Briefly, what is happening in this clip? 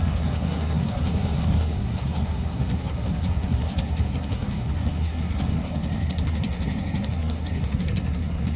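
Inland boat's engine running steadily with a low drone while under way.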